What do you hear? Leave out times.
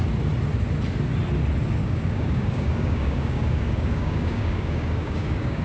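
Steady low rumble of street traffic, with vehicle engines running.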